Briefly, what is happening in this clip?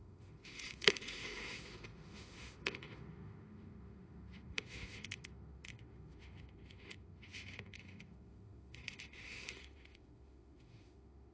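Hands handling monofilament fishing line and small tackle: scratchy rubbing and scraping in short spells.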